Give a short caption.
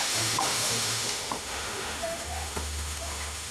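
Wooden spatula stirring and scraping onions, spices and diced tomatoes in a sizzling non-stick frying pan, with sharp clicks as it knocks the pan.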